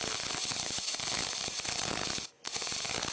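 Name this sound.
MIG welder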